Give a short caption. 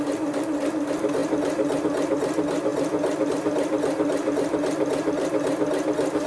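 Janome 5270 QDC computerised sewing machine stitching a buttonhole by itself, its motor humming steadily and the needle running at a fast even rate.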